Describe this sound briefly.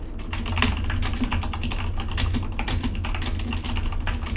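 Fast typing on a computer keyboard.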